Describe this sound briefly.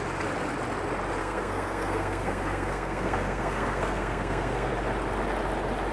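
Motor boat passing close by: a steady low engine drone under the churning rush of its propeller wash and water.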